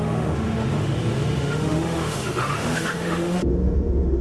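Turbocharged V8 engine of a drag-prepared Toyota Supra running at the start line with uneven, crackling revs. About three and a half seconds in, the sound cuts to a deeper, steadier engine note heard from inside a car's cabin.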